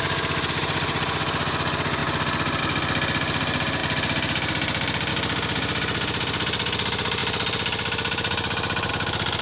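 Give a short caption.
Mini tractor's engine running steadily, belt-driving a generator.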